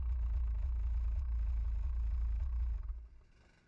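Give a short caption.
Rotax Max 125 cc two-stroke kart engine heard from onboard, its pitch falling steadily as the kart slows down.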